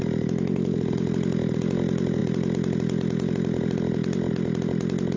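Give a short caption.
Holzfforma G395XP two-stroke chainsaw with a 42-inch bar and ripping chain, running steadily at high revs under load as it rips lengthwise through a log in an Alaskan chainsaw mill.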